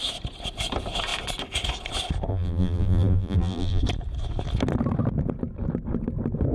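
Handling and scraping on a waterproof camera as it is plunged into a pond. About two seconds in, the sound turns muffled as the microphone goes under water, leaving a low rumble with many clicks and knocks.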